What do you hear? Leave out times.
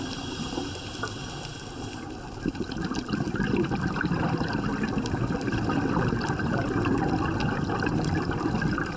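Scuba diver breathing through a regulator underwater.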